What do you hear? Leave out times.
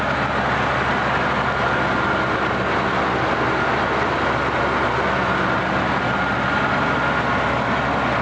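Komatsu bulldozer's diesel engine running steadily, heard up close from the operator's seat, with a thin steady high whine over it.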